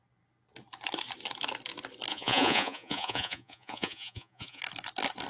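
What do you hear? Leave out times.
Foil wrapper of a trading-card pack being torn open and crinkled.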